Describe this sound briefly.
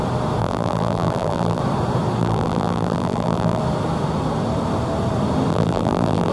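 Heavy rain and road traffic on a wet road: a steady rush of rain and tyre noise.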